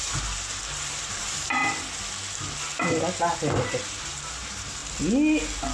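Chicken and courgette pieces sizzling in a frying pan while a wooden spoon stirs them, with the spoon knocking once and scraping against the pan a few times.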